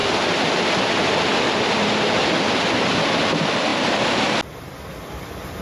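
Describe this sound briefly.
Small waterfall splashing into a pool: a loud, steady rush of falling water heard up close.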